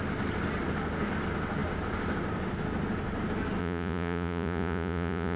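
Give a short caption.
Inside an Ikarus city bus on the move: the engine and drivetrain run steadily under road and rattle noise.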